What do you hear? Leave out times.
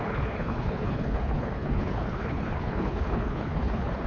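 Steady rush of water in a Hopkins log flume channel as the log boat floats along through an enclosed tunnel.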